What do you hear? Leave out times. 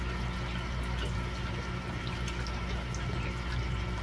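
Aquarium water circulating: a steady trickle of water over a constant low hum, with scattered light clicks.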